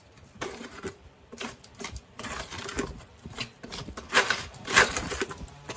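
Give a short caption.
Cement mortar being mixed and scooped by hand in a plastic bucket.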